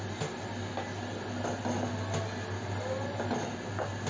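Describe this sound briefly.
Wooden spatula stirring a milk mixture in a metal pan, with light scrapes and taps against the pan, over a steady low hum.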